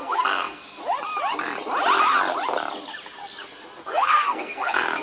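Swans calling: hoarse, honking calls that bend up in pitch and fall back, coming in overlapping bouts about once every second or two.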